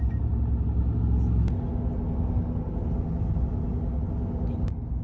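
Steady low rumble of a car driving on a concrete road, heard from inside the cabin: tyre and engine drone. A sharp click comes about a second in and another about four and a half seconds in.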